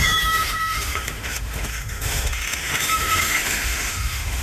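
Poly drop pipe and pump wire running over the wheels of a pipe roller into a well casing as the pump is lowered: the rollers turn with rubbing sounds and a thin whine twice, once in the first second and again about three seconds in.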